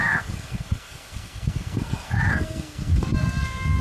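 A crow cawing twice, about two seconds apart, with a steady held call near the end, over irregular low rumbling and knocks.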